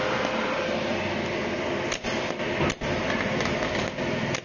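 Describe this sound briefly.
Inverter TIG welder under a test weld.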